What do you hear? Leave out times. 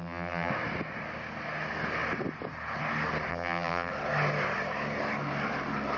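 Boeing B-17 Flying Fortress's four Wright R-1820 Cyclone radial engines at takeoff power, a deep propeller drone that swells as the bomber lifts off and passes. The pitch drops as it goes by, and the sound fades as it climbs away.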